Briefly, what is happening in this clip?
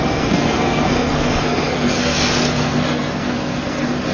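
A steady low hum, with a few faint clicks and knocks and low, hushed voices.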